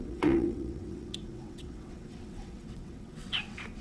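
Two sharp knocks of something hard tapped or set down, about half a second apart, the second ringing briefly; then a few faint ticks.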